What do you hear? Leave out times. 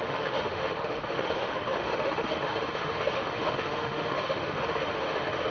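Compressed-air spray-painting equipment running steadily: a motor-like drone with air hiss that holds an even level and does not break off.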